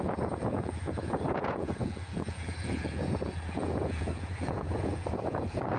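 Diesel locomotive engine running with a steady low drone as it approaches, hauling a passenger train.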